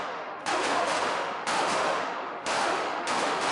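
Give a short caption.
Pistol shots in an indoor shooting range.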